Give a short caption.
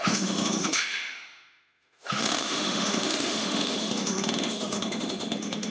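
Cheap 50cc two-stroke mini dirt bike engine on its first cold start with the choke on.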